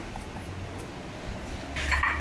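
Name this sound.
glass bowl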